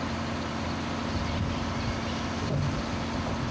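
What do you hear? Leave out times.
Pause in a speech heard through an outdoor microphone.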